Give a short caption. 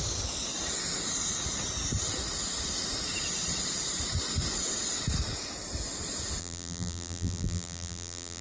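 Aerosol spray-paint can spraying purple paint.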